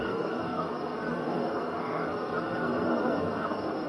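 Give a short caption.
Bird calls.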